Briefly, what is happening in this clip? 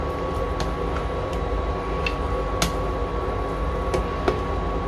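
Plastic ladle stirring corn flour slurry into a pork soup in a steel pot, knocking against the pot now and then.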